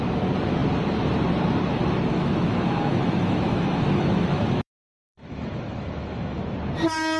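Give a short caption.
Electric locomotive standing at the platform, its machinery giving a steady running noise with a low hum.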